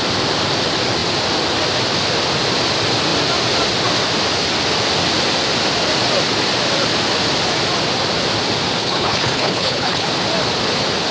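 Nafakhum waterfall, a broad low cascade of river water pouring over rock ledges, rushing loud and steady.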